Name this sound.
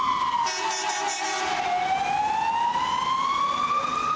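siren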